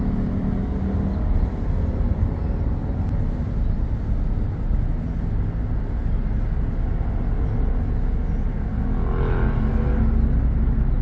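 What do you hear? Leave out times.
Steady low rumble of engines and road traffic over a busy city harbourfront.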